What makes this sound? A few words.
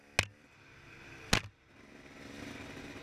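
dirt bike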